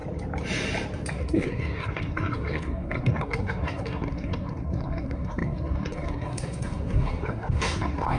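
Dog chewing and mouthing a piece of strawberry: soft wet smacking and small clicks from the mouth, with a couple of dull knocks near the end.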